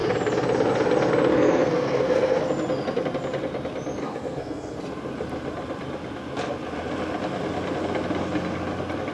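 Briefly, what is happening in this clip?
Diesel engine of a small crawler bulldozer running steadily as it works down a dirt track.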